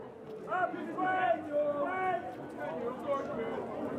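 Voices shouting and calling across an outdoor sports field, loudest in the first half, with no words that can be made out.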